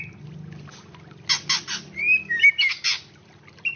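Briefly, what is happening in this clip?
Greater green leafbird (cucak ijo) singing loudly.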